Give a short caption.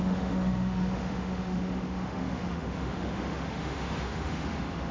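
Wind on the microphone and the rush of water at a ship's bow.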